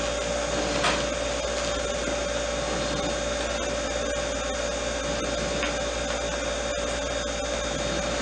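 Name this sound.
ice machine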